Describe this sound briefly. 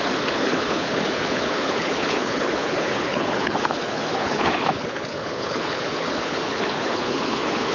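Steady rush of creek water, from water spilling over a low concrete step into the pool.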